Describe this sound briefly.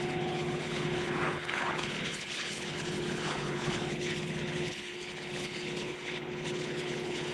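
Steady machine drone with a constant hum, dipping briefly a few times, over a noisy hiss with scattered clicks, from equipment working on a demolition site.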